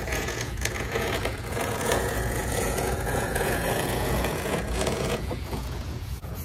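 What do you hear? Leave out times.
Razor knife scoring through a leather hide: a steady scraping drawn in long strokes with short pauses between them, the light repeated passes made along a line before the blade breaks through.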